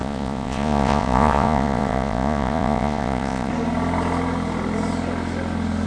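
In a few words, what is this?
car engine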